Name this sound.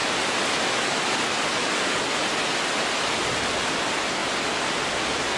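wind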